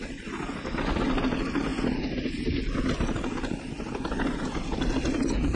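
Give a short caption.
Wind buffeting the rider's camera microphone, mixed with the tyre and frame noise of a mountain bike descending a rough trail.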